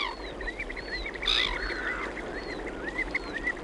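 A flock of flamingos calling: many short calls overlapping throughout, with two louder calls, one near the start and one about one and a half seconds in.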